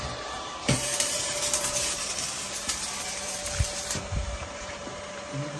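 Electric arc welding on a steel post: a steady crackling hiss with a faint hum, broken by a couple of knocks, cutting off near the end.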